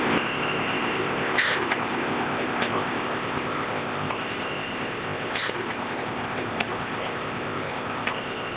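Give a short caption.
Engine assembly line machinery running: a steady mechanical hiss with scattered sharp clicks and a few short high beeps.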